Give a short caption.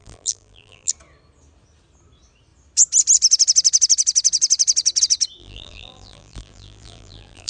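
Caged ruby-throated bulbul (sogon) singing.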